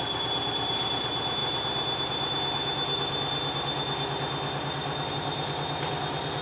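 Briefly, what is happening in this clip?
Candy front-loading washing machine's drum motor whining over a low hum, the whine climbing slowly and steadily in pitch as the drum gathers speed.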